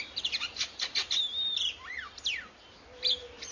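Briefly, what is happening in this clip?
Javan myna singing: fast runs of harsh clicks and chattering notes mixed with whistled gliding notes, in phrases with short breaks between them.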